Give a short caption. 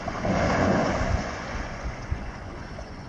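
A whale blowing at the surface.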